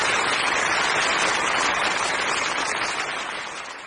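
Applause, fading away steadily over about four seconds.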